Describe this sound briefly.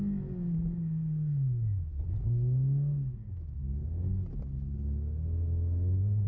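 Peugeot 106 Rallye's four-cylinder petrol engine heard from inside the cabin, revving up and down through the gears under hard driving.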